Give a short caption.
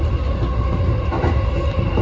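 E233 series electric commuter train running along the line, heard from just behind the driver's cab.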